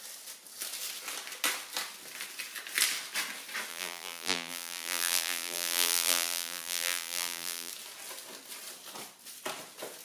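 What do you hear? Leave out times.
Plastic film and cardboard packaging crinkling and rustling as a wrapped parcel is handled and unwrapped by hand.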